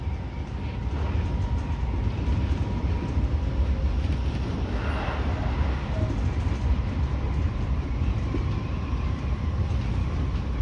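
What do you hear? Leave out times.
Seibu 30000 series electric train running at speed, heard from inside the driver's cab: a steady low rumble of wheels on rail with a faint steady whine and a few sharp clicks.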